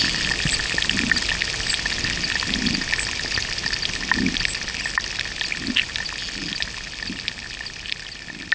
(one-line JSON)
{"title": "Aknysteles, Lithuania, underwater activity", "date": "2017-06-28 14:40:00", "description": "underwater activity in a lake. hydrophones. and it's heard how auto is passing on the near road", "latitude": "55.52", "longitude": "25.42", "altitude": "169", "timezone": "Europe/Vilnius"}